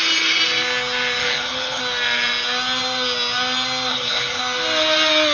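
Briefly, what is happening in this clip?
Cordless die grinder running at high speed while porting the intake port edge of a cast-iron Mazda 13B rotary side housing, grinding metal away.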